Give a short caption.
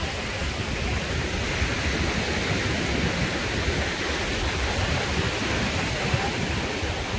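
Small waves washing onto a sandy shore, with wind buffeting the microphone as a steady low rumble; an even, unbroken wash of noise throughout.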